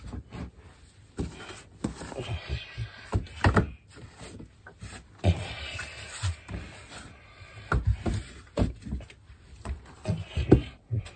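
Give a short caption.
Handling noise as small painted canvases are put away.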